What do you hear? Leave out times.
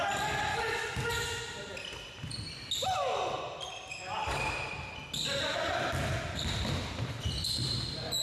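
Indoor pickup basketball: a basketball bouncing on a hardwood court as it is dribbled, sneakers squeaking, and players calling out, all echoing in a large gym.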